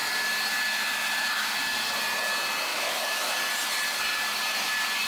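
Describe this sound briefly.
Vacuum cleaner running steadily, its motor holding a high whine over a loud rush of air.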